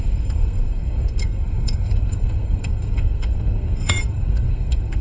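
Ratchet wrench clicking in short irregular runs as the crankshaft of an Audi 2.0 TFSI engine is turned by hand to bring a piston to top dead center, with one louder metallic clack about three and a half seconds in, over a steady low hum.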